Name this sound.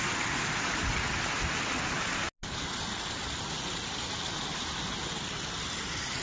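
ambient noise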